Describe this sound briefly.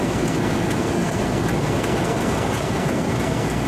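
Diesel locomotive engine idling steadily while the locomotive stands still, with a constant low hum.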